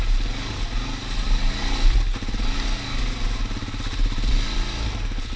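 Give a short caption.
Suzuki DR-Z dual-sport motorcycle's single-cylinder four-stroke engine being ridden along a trail, its note rising and falling with the throttle over a steady low rumble.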